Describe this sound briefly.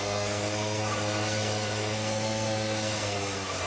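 A motor running loudly with a steady pitch.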